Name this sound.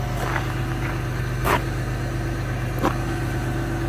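excavator engine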